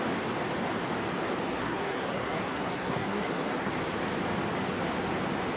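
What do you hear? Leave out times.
A steady, even hiss of background noise with no speech and no separate events, its level unchanging throughout.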